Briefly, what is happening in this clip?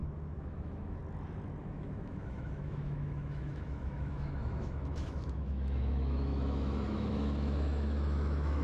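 Road traffic on a multi-lane street: engines and tyres running steadily.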